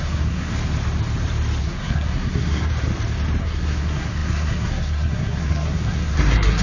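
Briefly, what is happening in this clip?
Sailing yacht's inboard engine running at steady revs, a constant low hum.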